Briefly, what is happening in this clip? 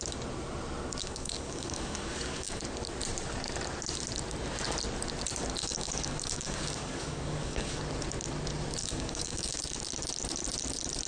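Close-up crackling and rustling of a person's hair under the practitioner's hands: scattered sharp crackles.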